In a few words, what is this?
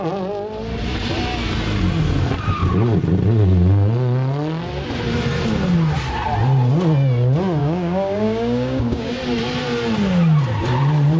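rally car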